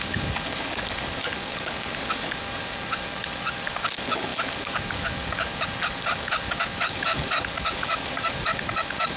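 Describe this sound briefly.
Male red-legged partridge decoy (reclamo) calling.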